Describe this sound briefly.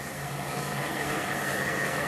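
Metal lathe running steadily with a high whine, its tool taking a light cut of about 0.1 mm to turn a recess into the shoulder of a locomotive axle.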